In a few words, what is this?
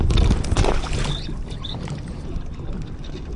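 water splash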